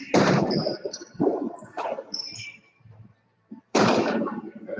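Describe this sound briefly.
Jai alai pelota smacking against the fronton's walls and floor in play: a string of sharp cracks, each ringing out in the hall's echo.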